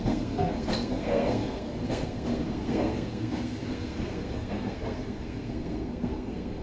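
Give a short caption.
ER2R electric multiple unit heard from inside its door vestibule while running along the track: a steady loud rumble of wheels on rail with rattling.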